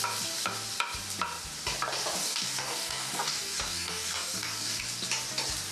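Minced garlic sizzling in hot oil in a steel wok, stirred with a spatula that scrapes and knocks against the pan many times in quick succession.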